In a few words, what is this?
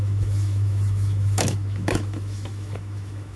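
tablet handling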